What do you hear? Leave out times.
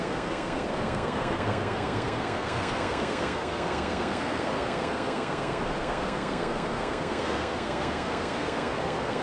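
Gulf surf breaking and washing up the beach in a steady rush, with wind rumbling on the microphone.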